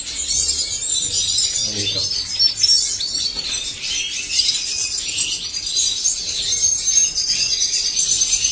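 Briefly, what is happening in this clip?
Small cage finches in an aviary chirping and twittering continuously, with many high, short calls overlapping.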